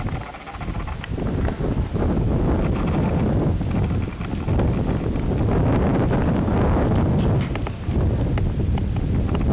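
Wind buffeting the microphone in gusts, a loud rumbling rush that builds about a second in and dips briefly twice. A faint steady high-pitched whine runs underneath.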